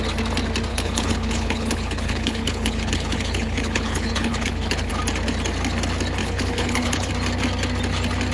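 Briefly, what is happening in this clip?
Tractor engine running steadily while pulling a bed-forming seed planter, with a constant fast rattle and clatter from the planter's metal works.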